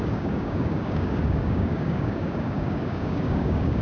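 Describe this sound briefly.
Strong wind buffeting the microphone, a steady low rumbling rush over the sound of choppy river water.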